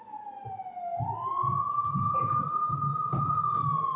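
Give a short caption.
A single slow siren wail.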